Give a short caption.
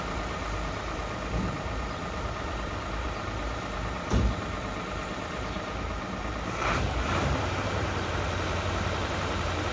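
Ford Cargo 0813 truck's diesel engine idling with a steady, pulsing low rumble.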